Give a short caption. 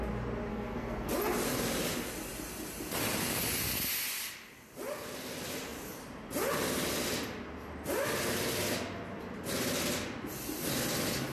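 Pneumatic tyre changer at work.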